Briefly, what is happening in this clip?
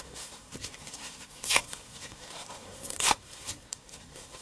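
Soft foam of scented kitchen sponges being ripped apart by hand.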